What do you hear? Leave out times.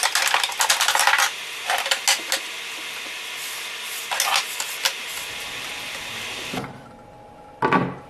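Metal clamps clinking and clattering against each other and the bench as they are handled, in an irregular run of sharp knocks and rattles.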